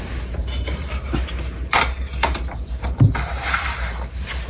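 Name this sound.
knocks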